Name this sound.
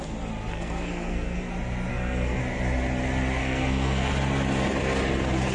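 engine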